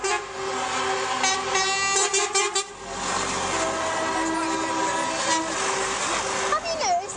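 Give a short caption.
Lorries driving past one after another with their air horns sounding almost continuously, several horns of different pitches overlapping and changing, over the low running of diesel engines.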